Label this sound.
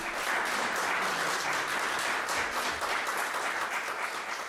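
applause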